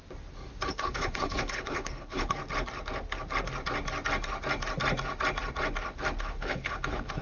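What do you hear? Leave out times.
Hand-pumped Archimedes drill whose twisted square shaft spins the bit back and forth as it bores into a wooden board.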